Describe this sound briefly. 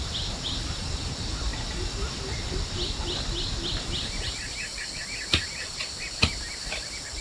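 Rural outdoor ambience with birds calling: a couple of short rising chirps and a rapid pulsing call.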